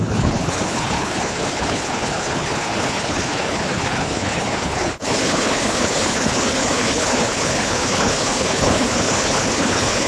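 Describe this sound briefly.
Steady rushing of whitewater as the Merced River pours over the brink of Vernal Fall in heavy flow.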